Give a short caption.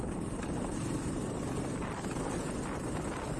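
Motorcycle engine running steadily while riding, heavily overlaid by wind buffeting on the microphone.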